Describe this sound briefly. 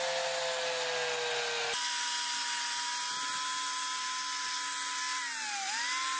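Electric angle grinder with a sanding disc running on the hatchet's steel head.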